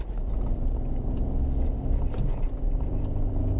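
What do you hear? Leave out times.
Off-road 4x4 vehicle driving slowly over sand and rock: its engine runs under load with a heavy low rumble, the pitch rising and falling as the revs change. Scattered rattles and knocks come from the vehicle as it bumps over the rough track.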